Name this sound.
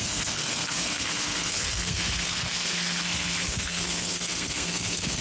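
rain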